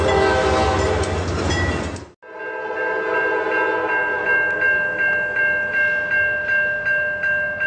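A train horn sounds loudly over locomotive rumble, then cuts off abruptly about two seconds in. A railroad grade-crossing bell then rings steadily at roughly three strokes a second, with a fainter train horn fading out beneath it at first.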